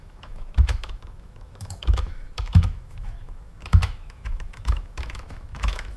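Computer keyboard keys and mouse buttons being pressed: about ten irregular sharp clicks, each with a dull low knock.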